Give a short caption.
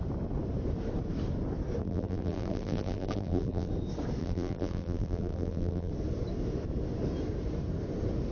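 Mumbai suburban electric local train running along the track, heard from its open doorway: a steady loud rumble of wheels on rail with scattered clicks of the wheels over rail joints.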